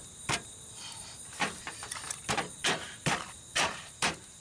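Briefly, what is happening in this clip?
Cordless angle grinder with a cutting wheel cutting through a protruding screw.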